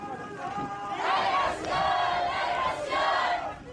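Crowd of marchers chanting a slogan together in rhythmic phrases. A louder chanted stretch starts about a second in and drops away just before the end.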